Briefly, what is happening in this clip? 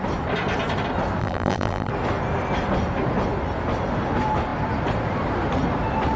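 Small children's-railway train running, with a steady rumble of the carriage on the rails.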